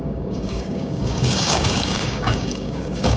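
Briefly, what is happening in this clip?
Green onions being cut with a knife on a wooden cutting board: irregular crunching cuts and scrapes.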